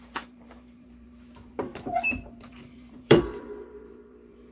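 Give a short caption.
A sheet of brown cover paper rustling as it is laid over a shirt on a 15x15 MPRESS clamshell heat press.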